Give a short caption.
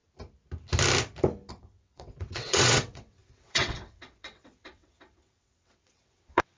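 Cordless drill-driver run in repeated short trigger bursts, putting small screws through a metal blade plate into a wooden block.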